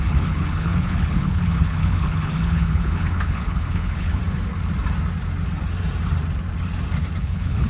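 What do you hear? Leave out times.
Low, steady rumble of distant heavy diesel engines: a tipper truck driving across the site and an excavator working.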